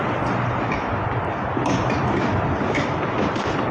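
Rustling as bags and waste bins are handled while rummaging through the bins, with a few sharp knocks and clicks, the clearest about two seconds in and a cluster near the end.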